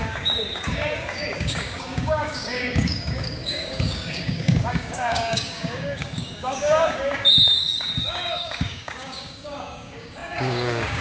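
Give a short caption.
Basketball game on a hardwood court: a basketball bouncing, several short high squeaks, and voices of players and onlookers calling out in a large gym.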